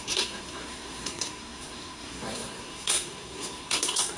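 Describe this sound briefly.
Sharp metallic clicks and clinks from a Columbia automatic drywall taper's quick-release tape spool keeper and its T-handle pin being handled: a few single clicks.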